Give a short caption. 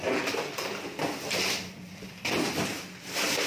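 Folded vinyl air bed and its plastic wrapping rustling and crinkling as they are handled and unfolded, in a string of irregular bursts.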